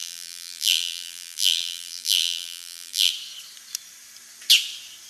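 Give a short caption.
Daurian redstart calling: three short, high notes and a soft ticking rattle, over a steady hiss.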